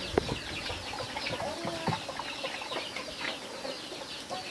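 Chickens clucking, with many short high calls throughout and a couple of sharp clicks.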